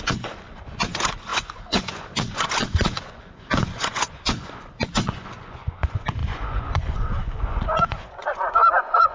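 A flock of Canada geese honking overhead: many short, sharp honks overlapping at an uneven pace, thickening into a quick run of calls near the end, with wind rumbling on the microphone.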